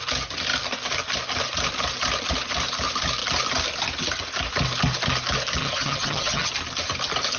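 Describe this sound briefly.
Wire whisk beating softened butter and granulated sugar in a plastic bowl: a fast, steady run of clicks and scrapes as the wires strike the bowl.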